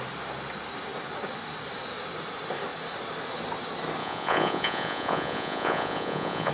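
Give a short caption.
Slow-moving train passing close by.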